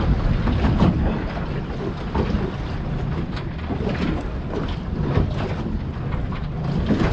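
Wind buffeting the microphone on a small boat at sea, with water slapping against the hull in irregular splashes.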